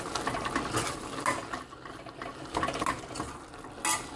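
A metal spoon stirring chunks of beef and chopped tomato in a stainless steel pot, scraping, with a few sharp clinks of metal on metal against the pot.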